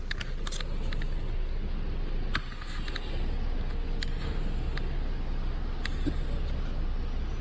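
Car cabin noise while creeping forward at low speed: a steady low rumble of engine and tyres, with a few faint light clicks scattered through it.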